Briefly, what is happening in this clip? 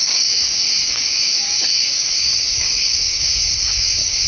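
Cicadas singing in a steady, high-pitched drone.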